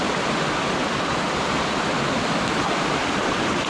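Steady rushing of a flowing creek, its water running over riffles.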